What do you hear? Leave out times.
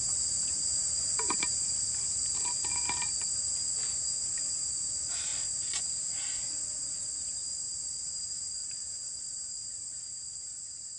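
Steady high-pitched insect chorus in the forest.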